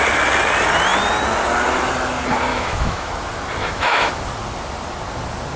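Electric motor and propeller of a 3D-printed RC Piper J3 Cub model plane at takeoff power. The whine climbs in pitch about a second in as the throttle goes up, then fades as the plane flies off. A short burst of noise, like a breath, about four seconds in.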